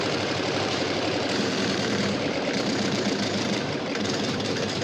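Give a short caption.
Fuel-injection pump test bench running a four-plunger in-line injection pump from an MTZ-80's D-240 diesel, a steady mechanical running sound.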